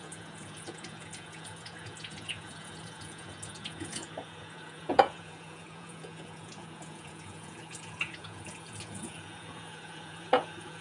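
Kitchen tap running steadily into a stainless steel sink while hands rub eggs clean under the stream, with a few sharp knocks as washed eggs are set down on a ceramic plate, the loudest about five seconds in.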